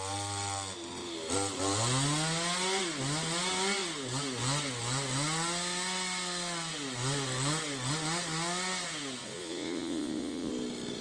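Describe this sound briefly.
Newwest 588 two-stroke chainsaw revving up and down again and again as it cuts into a coconut palm trunk.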